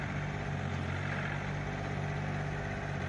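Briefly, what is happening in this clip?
Compact tractor engine running steadily while working its front-end loader in loosened mud.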